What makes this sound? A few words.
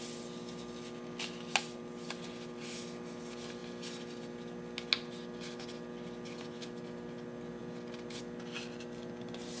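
paper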